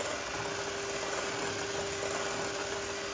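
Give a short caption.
Electric hand mixer beating eggs and sugar in a bowl for sponge cake batter.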